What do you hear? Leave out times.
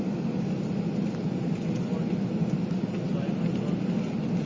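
Steady cabin noise of an airliner in flight: engine and airflow noise inside the cabin, heaviest in the low range.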